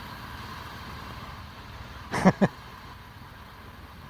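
An engine idling steadily, with two sharp knocks in quick succession a little past halfway.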